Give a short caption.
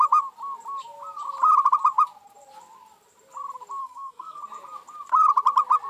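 Zebra dove (perkutut) cooing.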